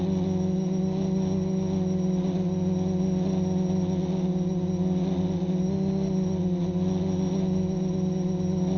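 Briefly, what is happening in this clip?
Quadcopter's electric motors and propellers running with a steady hum and whine, picked up by a camera mounted directly on the frame.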